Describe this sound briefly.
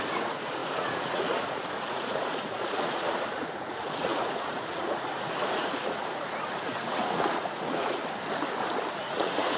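Small sea waves lapping and breaking on a shallow sandy shore.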